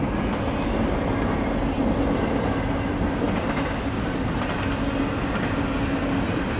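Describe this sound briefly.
Freight train rolling past, its boxcars making a steady, unbroken rumble with a low hum.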